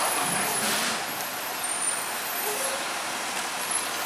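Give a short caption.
Autocar ACX garbage truck's diesel engine running as it pulls up to the curb, with air-brake hissing.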